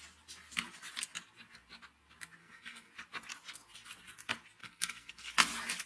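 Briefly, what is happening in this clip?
Gloved hands handling the plastic housing halves and switch assembly of an old angle grinder during disassembly: scattered clicks, knocks and scrapes of hard plastic and metal parts.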